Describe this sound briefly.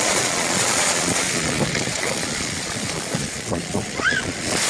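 Small sea waves breaking on the shore and washing up the beach.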